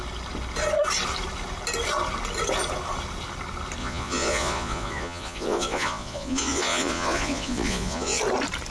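A metal spoon stirring thick pork curry in a metal cooking pot, with scattered scrapes and knocks of the spoon against the pot.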